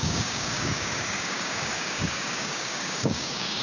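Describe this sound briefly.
Heavy rain falling, a steady hiss, with wind buffeting the microphone in a few short low gusts.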